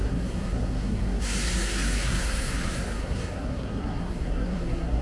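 Stockholm metro train running with a steady, heavy low rumble, and a burst of hiss lasting about a second and a half near the start.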